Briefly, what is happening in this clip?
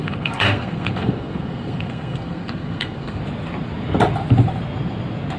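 A few scattered sharp clicks and taps from handling a hand blender's plastic motor housing and a screwdriver.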